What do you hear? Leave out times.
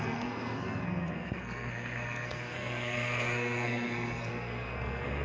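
Street traffic passing.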